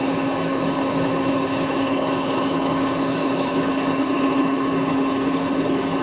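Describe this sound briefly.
A steady machine hum made of a few constant tones.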